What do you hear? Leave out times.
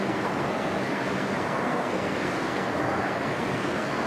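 Steady rushing noise, even in level, with no voices or other distinct sounds.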